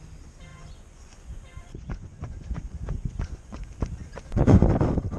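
A phone running app counting down with short beeps a second apart, then running footsteps on an asphalt road at about three strides a second. A loud rush of noise passes about four and a half seconds in.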